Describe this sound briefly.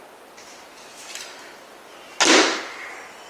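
Wire strippers cutting and stripping electrical cable to make pigtails: a series of sharp snips and clicks with rustling of the cable.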